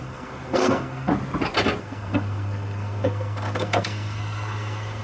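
Someone moving at the driver's seat of an Opel Astra H: about eight light knocks and clicks between a half and three and a half seconds in, the loudest about half a second in, over a low steady hum.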